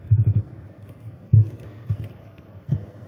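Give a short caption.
Computer keyboard keystrokes in short irregular clusters of dull taps, typing a product code into a spreadsheet.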